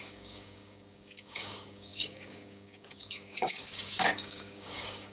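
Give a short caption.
Small clicks, taps and scrapes of a tool and fingers on the internal parts of an opened Samsung Galaxy S9 Plus as its flex connectors and logic board are worked loose.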